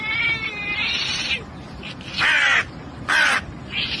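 A ginger cat's long wavering call in the first second and a half, then a hooded crow cawing loudly twice, about a second apart.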